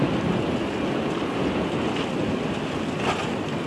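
Strong wind buffeting the microphone in a steady low rumble, with the wash of a rough sea underneath.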